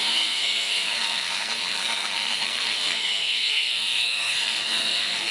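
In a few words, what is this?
angle grinder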